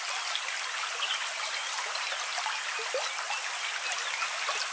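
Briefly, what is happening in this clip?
Water flowing and trickling steadily in a stream.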